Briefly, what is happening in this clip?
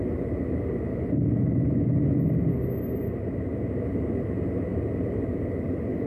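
Steady low rumble of a car's engine and road noise in slow, queued traffic.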